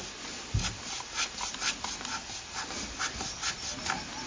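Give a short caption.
Small knife cutting and scraping a green willow stick, a string of short scratchy cuts with a few dull knocks from the handling.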